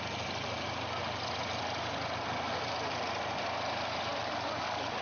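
PZL-Świdnik Mi-2 helicopter flying low past, its twin turboshaft engines and rotors running loud and steady.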